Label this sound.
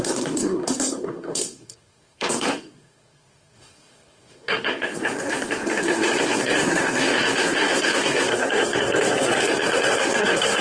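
marbles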